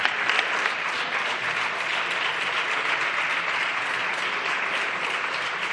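Steady applause from a group of deputies on the benches, many hands clapping at an even level throughout.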